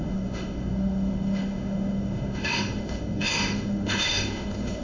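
Three short scrapes and clinks of a spoon against a ceramic plate, about two-thirds of a second apart, as chopped celery is gathered off it. A faint steady hum runs underneath.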